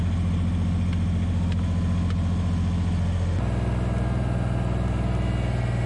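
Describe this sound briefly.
Knocks and rustling as the tractor's vinyl cab door is handled.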